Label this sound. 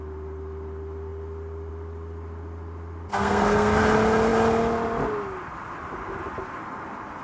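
car engine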